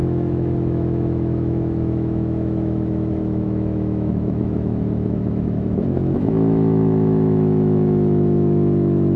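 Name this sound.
motorcycle engine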